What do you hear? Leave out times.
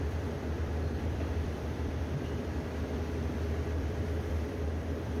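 Boat's engines running with a steady low drone and hum, heard on board the vessel.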